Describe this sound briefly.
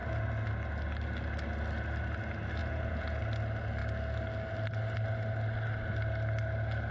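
Boat motors heard underwater through a GoPro's waterproof housing: a steady low hum with a few held engine tones above it, and faint scattered clicks.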